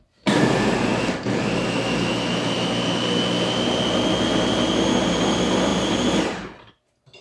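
Small countertop blender blitzing fruit. It starts with a click just before the motor, runs steadily for about six seconds with its whine rising slightly in pitch, then stops. A short knock comes near the end.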